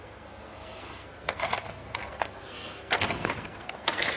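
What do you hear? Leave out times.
Steady background hum of a shop.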